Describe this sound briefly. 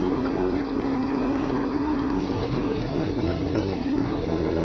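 Motorcycle engine running at road speed under heavy wind rush on the camera microphone, very loud throughout.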